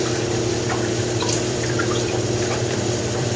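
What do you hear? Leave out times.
Electric pottery wheel humming steadily as it spins, with a few faint wet drips and clicks of water and slip from hands working the wet clay of a bowl.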